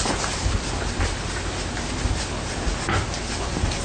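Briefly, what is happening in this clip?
Three-week-old doodle puppies feeding, with soft dog sounds and scattered sharp little clicks.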